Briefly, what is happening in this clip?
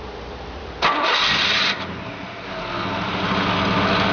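A car engine starting.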